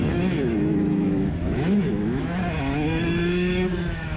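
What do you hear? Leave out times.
2022 Husqvarna TC 125's two-stroke single-cylinder engine revving hard, its pitch climbing and dropping again and again as it is throttled up and shifted around the track.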